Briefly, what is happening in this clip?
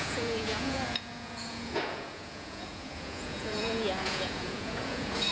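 Busy restaurant din: background chatter with dishes and cutlery clinking over a steady low hum.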